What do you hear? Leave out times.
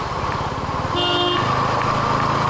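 Single-cylinder engine of a TVS Apache RTR 200 4V motorcycle running at low speed in traffic.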